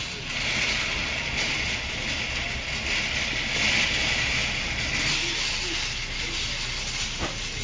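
Wire shopping cart being pushed over a tiled floor: a steady rolling rumble and hiss, with a single sharp click near the end.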